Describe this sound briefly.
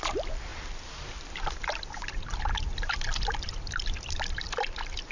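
Water trickling with small splashes, among scattered light clicks over a steady low rumble.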